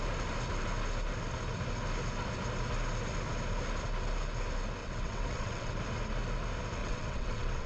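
A car driving along a street: steady, even road and engine noise with a strong low hum.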